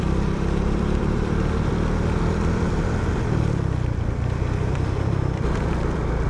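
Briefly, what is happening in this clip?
Motorcycle engine running steadily while riding, its note rising and falling a little, over a steady rush of wind and wet-road noise.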